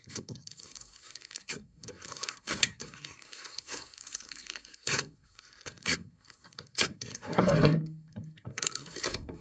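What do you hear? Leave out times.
Glossy slime with beads and sequins worked through it, mixed and squished by hand in a glass dish: sticky crackling and popping with scattered clicks.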